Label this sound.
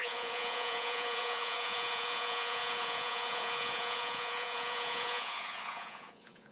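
metal lathe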